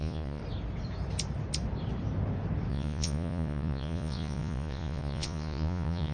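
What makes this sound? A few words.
hummingbird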